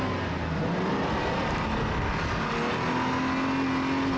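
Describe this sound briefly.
Vehicle engine revving hard while driving fast over sand. Its pitch climbs, drops back and climbs again, as with gear changes, over a steady rush of tyre and wind noise.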